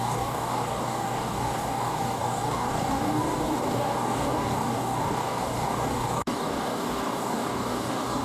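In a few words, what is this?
car engine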